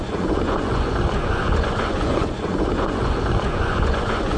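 Mountain bike rolling downhill over a loose, dry dirt and rock trail: a steady rumble of tyres and bike, with wind buffeting the microphone.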